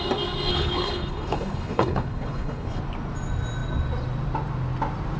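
Steady low rumble of street traffic, with a held tone in about the first second and a few sharp clicks scattered through.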